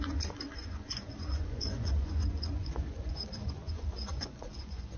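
Two guinea pigs crunching dry pellets and oat grains: faint, irregular crisp clicks of chewing, over a low steady hum.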